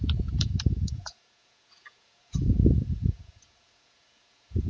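Computer keyboard keys clicking as a terminal command is typed, the clicks thinning out after the first second. Three patches of low muffled rumble come in and out, and they are the loudest sound.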